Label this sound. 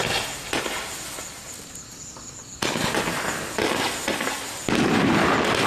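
fireworks battery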